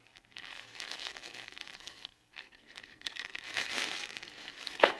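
White paper wrapping crinkling and rustling as a pair of sunglasses is pulled out of it. A single sharp click comes near the end.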